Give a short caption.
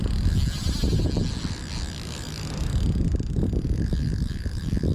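Wind buffeting the microphone.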